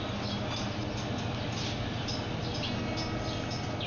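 A steady low hum of room noise, with short high chirps repeated several times a second, like a small bird chirping, at the very start and again near the end.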